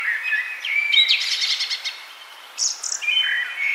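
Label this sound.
bird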